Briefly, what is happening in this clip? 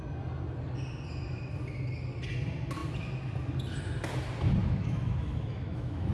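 Badminton play on an indoor wooden court.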